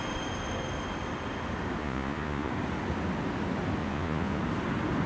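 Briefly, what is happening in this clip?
Steady city traffic noise: a continuous wash of road noise from many cars.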